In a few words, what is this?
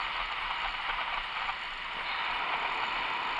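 ocean waves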